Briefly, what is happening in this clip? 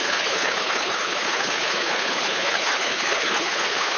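Shallow, clear upstream river babbling steadily over stones.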